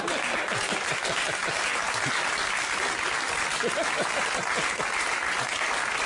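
Studio audience applauding steadily, with laughter and scattered voices mixed in.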